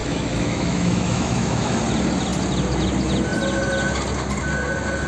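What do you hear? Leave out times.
Road traffic: a heavy diesel car-carrier truck driving past, with steady engine and tyre noise.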